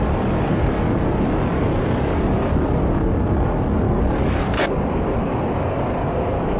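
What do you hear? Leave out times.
A loud, dense roar of noise with no clear tune or pitch and a few sharp clicks.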